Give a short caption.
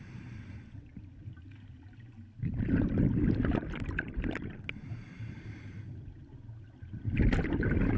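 Scuba diver breathing through a regulator underwater.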